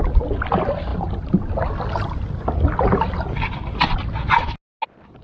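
Kayak paddling: paddle strokes in the water, with knocks and small squeaks from the gear on the plastic hull. The sound cuts off suddenly near the end, and a loud rising tone cuts in at the very end.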